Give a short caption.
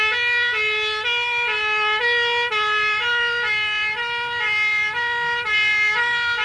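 Fire engine's two-tone siren, switching back and forth between two notes in the classic British hi-lo pattern.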